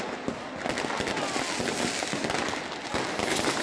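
Many fireworks and firecrackers going off at once: a dense, unbroken crackle of bangs and pops overhead.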